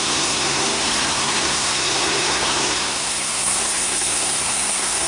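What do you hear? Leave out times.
Sawmill band saw machine and its engine running steadily, with a hiss that changes character several times.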